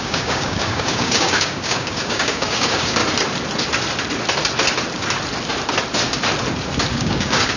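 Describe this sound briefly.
Heavy rain with small hail pelting a tiled roof and a hard patio floor, a dense, steady patter of countless hits.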